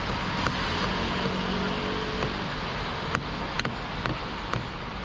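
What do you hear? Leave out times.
Steady street traffic noise, with a few sharp, light clicks scattered through it.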